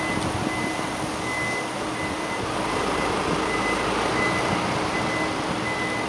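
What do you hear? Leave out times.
Shizuoka Railway 1000 series electric train running away along the track.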